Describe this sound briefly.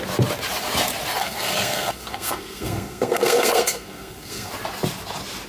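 Desk handling sounds: a notebook slid and rubbed on the desktop.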